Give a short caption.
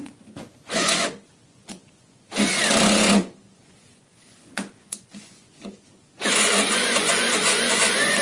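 Cordless drill with a socket turning the track tensioner bolt on a Buran snowmobile's suspension to tension the track.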